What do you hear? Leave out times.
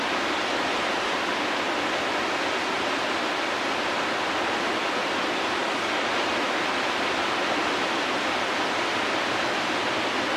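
Whitewater rapids of a river wave, a steady rushing roar of churning water with no change in level.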